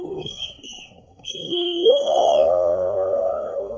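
Boston terrier giving a few short whines, then from about one and a half seconds in one long howl that rises in pitch and holds steady.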